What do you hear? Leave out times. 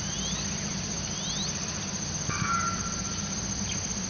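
Crows cawing on and off, in short repeated calls, over a steady high-pitched hiss.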